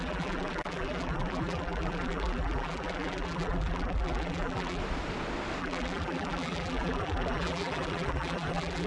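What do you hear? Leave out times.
Sea swell surging and breaking against the rocks in a steady wash of surf, with gusts of wind rumbling on the microphone now and then.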